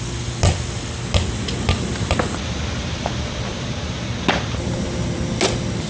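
A ball bouncing and striking the basketball hoop: several sharp single knocks at uneven intervals. The loudest comes about half a second in, another strong one near the end.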